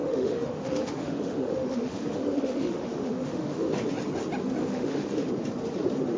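Many birds calling at once: a continuous low warbling chatter, with a few short, sharp high calls through it.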